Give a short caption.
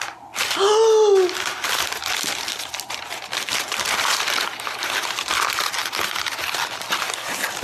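Cardboard shipping box being pulled open, with crumpled kraft-paper packing rustling and tearing.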